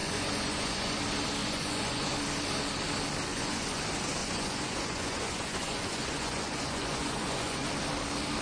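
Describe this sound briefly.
AgustaWestland AW109 Grand New helicopter running on the ground with its main rotor turning as it taxis: a steady turbine whine over rotor and engine noise.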